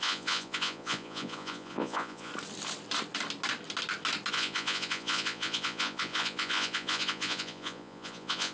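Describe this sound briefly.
A cat clawing and scratching at a large plastic water jug.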